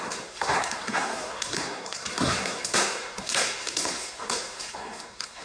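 A Great Dane's paws and claws tapping, scrabbling and thudding irregularly on a hard stone-tile floor as it runs and turns.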